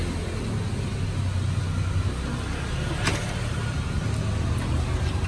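Steady low rumble of a motor vehicle engine running close by, with one sharp click about three seconds in.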